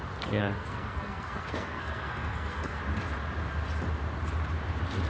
In front of CTM lounge, Aporee workshop
radio aporee sound tracks workshop GPS positioning walk part 1